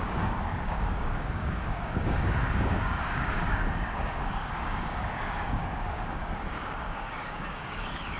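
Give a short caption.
Wind buffeting the microphone over a conventional fishing reel being worked against a hooked fish.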